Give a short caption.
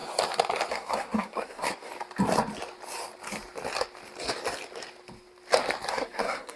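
Bag of grout powder crinkling and rustling as it is tipped and shaken, pouring the powder into a plastic bucket of bonding agent: irregular crackles.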